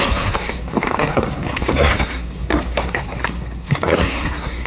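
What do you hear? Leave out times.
Gloved hands crushing and crumbling dried balls of Ajax cleanser paste in loose powder.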